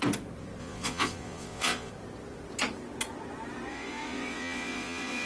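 A few light clicks and knocks as power switches and buttons are pressed. Then, from about three seconds in, a desktop computer powering up: a whine that rises in pitch and settles into a steady high tone as its fan or drive spins up.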